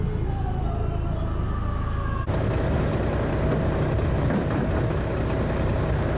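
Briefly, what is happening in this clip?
Street ambience of vehicles running and traffic noise, a steady low rumble, with indistinct voices.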